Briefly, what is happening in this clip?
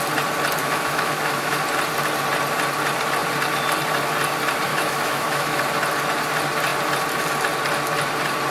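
HP DeskJet 3700 printer scanning, its motor running steadily as it feeds the page through, a mechanical whir with a hum.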